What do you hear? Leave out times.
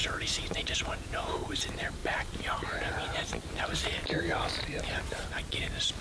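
A man whispering: quiet, breathy speech with no full voice.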